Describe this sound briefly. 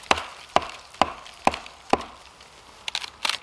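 Wood being chopped: a single knock.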